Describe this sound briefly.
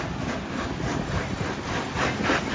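Steam trains running side by side at speed, heard from an open carriage window.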